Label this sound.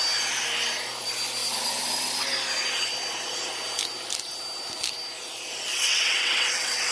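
vacuum cleaner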